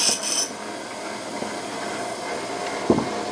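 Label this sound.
bench grinder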